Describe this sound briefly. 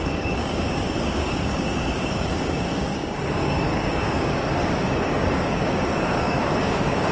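Jet engines of an Airbus A320-232 (IAE V2500 turbofans) running steadily as the airliner rolls out and slows down after landing.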